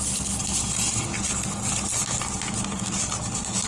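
Folded origami paper rustling and crinkling faintly, with small scattered ticks, as fingers tuck the flaps of paper units into one another's pockets.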